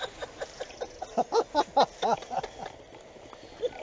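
People's voices in a run of short pitched bursts in the middle, after a few light clicks at the start.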